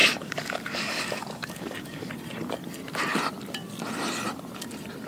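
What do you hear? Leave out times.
Doberman licking a glass bowl clean: wet licking and lapping.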